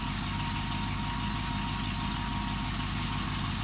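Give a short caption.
Truck-mounted crane's engine running steadily at idle while the boom hoists a wooden roof truss.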